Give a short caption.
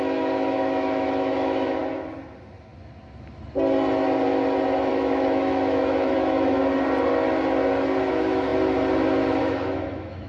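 Locomotive multi-chime air horn sounding a grade-crossing signal.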